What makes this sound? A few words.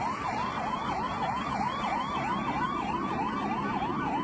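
siren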